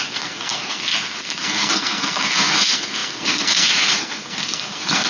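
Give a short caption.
Wrapping paper being torn and crumpled by hand as a gift is unwrapped, in irregular rips and rustles.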